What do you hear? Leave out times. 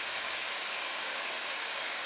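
Dyson Airwrap with its smoothing brush attachment blowing air, a steady rush, while brushing through hair.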